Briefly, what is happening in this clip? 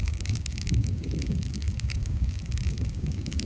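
A pile of dry leaves burning in open flame, crackling with many small irregular snaps, over a steady low rumble of wind on the microphone.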